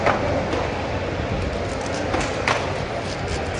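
Steady background din with a low hum, broken by a few short sharp clicks or taps.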